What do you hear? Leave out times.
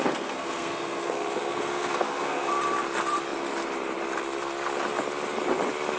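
Engine of a moving vehicle running steadily, its note rising and falling slightly with speed, with wind rushing over the microphone.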